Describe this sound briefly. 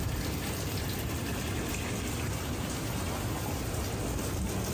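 Water trickling steadily down a small stone garden fountain, as an even splashing hiss.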